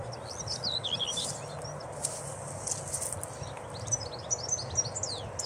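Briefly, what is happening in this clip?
Small songbirds singing from the scrub: runs of quick, high chirps and twittering trills, one after another, over a steady outdoor hiss.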